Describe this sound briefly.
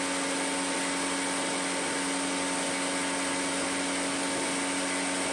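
Table-mounted router running steadily with a high whine.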